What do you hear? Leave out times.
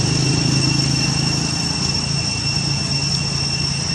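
Steady high-pitched drone of insects.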